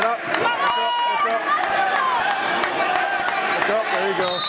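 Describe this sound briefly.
Wrestling spectators and coaches shouting over one another in a gym, many voices overlapping.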